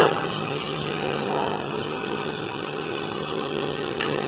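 Kitchen cabinet door clicking once as it is pulled open by its handle, about a quarter second in, over a steady hum; a fainter click comes near the end.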